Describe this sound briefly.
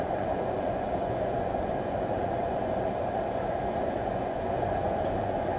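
Hot air rework station blowing a steady rush of air.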